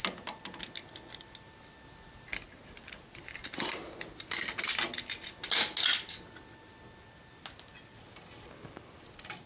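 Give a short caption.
Handheld rotary tool with a cutting wheel slicing through a ground-down lock nut on an emergency brake cable.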